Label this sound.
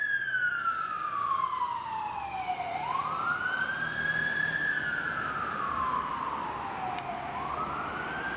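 siren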